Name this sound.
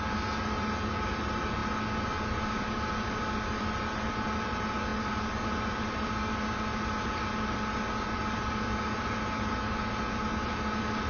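room hum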